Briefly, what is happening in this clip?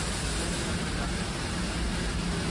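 Proceco industrial hot-water parts washer running, a steady rushing noise with a low hum from the steaming wash tank.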